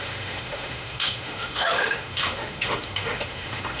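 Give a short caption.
Metal spatula stirring and scraping in an aluminium wok, mixing fermented bean curd into water.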